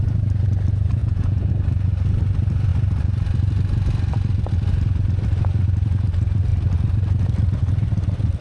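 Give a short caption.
Small motorcycle engine running steadily, heard from on the bike as it rides over a rough dirt track, with occasional knocks and rattles from the bumps.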